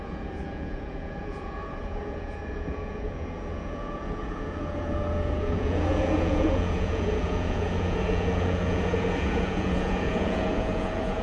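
Running sound inside a JR East E231 series 1000 motor car, a commuter electric train with Hitachi IGBT-VVVF traction control: wheels rumbling on the rail and the traction equipment holding several steady tones. It gets louder about five and a half seconds in.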